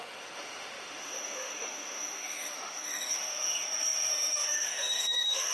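Steel wheels of a steam-hauled passenger train squealing against the rails as it runs slowly into a station. The squeal is high-pitched and steady, over a background of track noise, and grows louder over the last few seconds.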